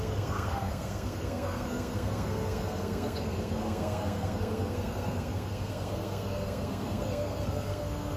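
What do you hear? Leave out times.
Steady low rumble of ambient background noise, with a few faint, brief higher sounds over it.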